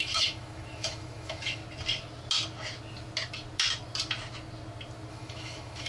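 Small metal cocktail fork clicking and scraping against a metal muffin tin as chicken thighs are pressed into its cups. The clinks are irregular, with the two sharpest near two and a half and three and a half seconds in, over a steady low hum.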